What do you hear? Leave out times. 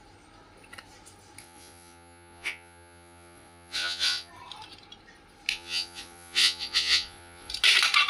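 Small plastic toy kitchen pieces handled on a tabletop.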